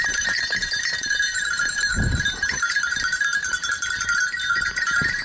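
Bells on a pack of boar-hunting hounds jangling continuously and unevenly as the dogs move about, a dense metallic ringing, with a dull bump about two seconds in.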